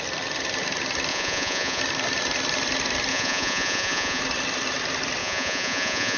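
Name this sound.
car engine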